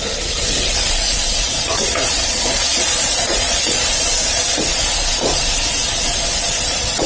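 Tomatoes and garlic frying in hot oil in a kadhai over a wood fire: a steady sizzle, stirred with a metal spoon that scrapes and clinks against the pan about ten times at irregular intervals.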